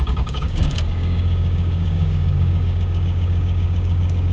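A cold 5.9-litre Cummins 12-valve diesel in a 1997 Dodge Ram cranks and catches about a second in without the throttle pedal touched, then settles into a steady idle with diesel clatter. It now starts with no pedal, the sign that the throttle linkage adjustment has cured the hard starting.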